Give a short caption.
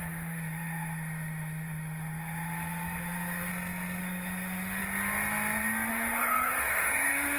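2011 Yamaha R1's crossplane inline-four engine at riding speed, heard from on board.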